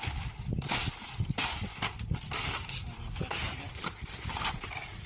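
A handful of sharp knocks at irregular intervals over a low, steady rumble. The loudest come at the start and about a second in.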